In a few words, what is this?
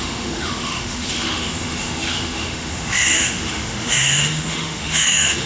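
crow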